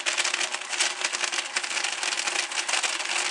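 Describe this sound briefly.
Electric push-button countertop blender running, its blades crushing ice cubes in milk and chocolate: a steady motor hum under a constant crackling rattle of ice.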